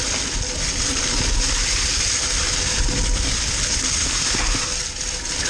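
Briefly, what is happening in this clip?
Mountain bike tyres rolling through deep dry fallen leaves, making a continuous crunching rustle, with occasional thumps as the bike hits bumps on the trail.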